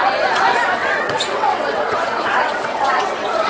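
Many overlapping voices chattering and calling out, with a sharp tap about a second in.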